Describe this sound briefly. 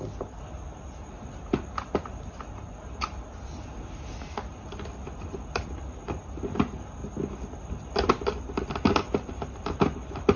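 Small plastic toy kitchen pieces clicking and tapping as they are handled: a toy frying pan, pot, spatula and plastic food knocked and set down against the plastic cart.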